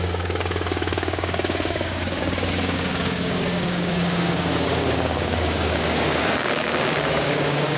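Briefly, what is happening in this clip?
JASDF UH-60J Black Hawk helicopter flying low overhead and away.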